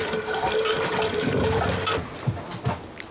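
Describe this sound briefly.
Water running from a plastic water cooler's spigot into an enamel pitcher, with scattered knocks and clicks as a wolf pup paws at the pitcher.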